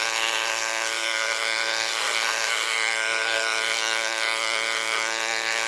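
Electric dog grooming clippers fitted with a #4 blade running at a steady hum as they are drawn lightly over a small dog's cheek and face.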